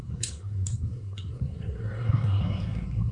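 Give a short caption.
Close-up eating sounds: chewing, with scattered clicks and small rustles as a skewer picks fried street-food balls out of a plastic cup.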